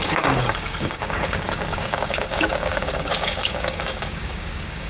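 Fluid draining from a removed hydraulic pipe, pouring and splashing into a plastic drain pan, with a few sharper clinks in the first second. The flow thins to a quieter trickle near the end.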